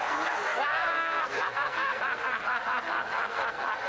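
A crowd of people laughing, many voices overlapping. Through the middle, one person's rhythmic "ha-ha-ha" laughter stands out, about four pulses a second.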